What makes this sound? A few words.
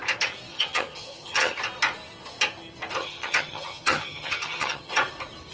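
wrench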